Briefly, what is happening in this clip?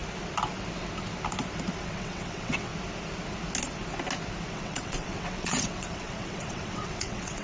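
Scattered sharp clicks and taps of batteries being pressed into a white plastic remote control's battery compartment and the plastic case being handled, over a steady low background hiss.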